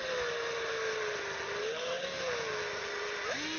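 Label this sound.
cordless drill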